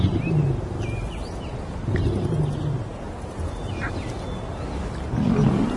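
Lions giving low calls three times, each falling in pitch, with birds chirping in the background.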